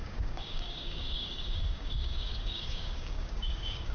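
Battered chicken tikka pieces deep-frying in a wide wok of hot oil, a steady sizzle with scattered small pops, over a strong low rumble.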